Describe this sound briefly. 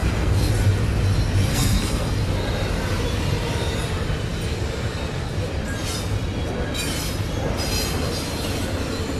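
Norfolk Southern freight train rolling past: a steady rumble of wheels on rail, with short high-pitched wheel squeals coming and going throughout.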